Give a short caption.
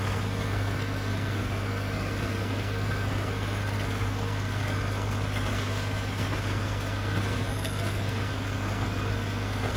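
Tractor engine running steadily while pulling a John Deere 327 small square baler through the hay, heard from inside the cab as an even, loud drone with the baler's machinery running underneath.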